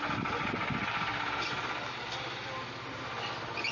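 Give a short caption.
An engine idling steadily.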